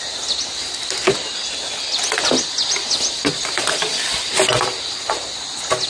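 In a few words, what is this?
bamboo poles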